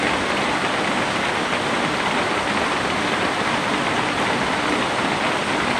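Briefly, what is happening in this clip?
Steady rain falling, a constant even hiss.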